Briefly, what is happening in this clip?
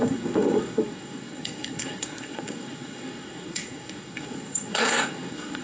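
Handling noise from a laser pointer and its small metal keys and box being picked up and turned over in the hands: scattered light clicks and taps.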